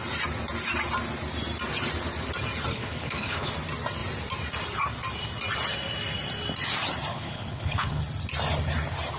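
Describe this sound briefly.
A wooden spatula stirring and turning spice-coated mutton pieces in an aluminium kadai: wet squelching and scraping, with irregular sharp taps as the spatula knocks against the pan.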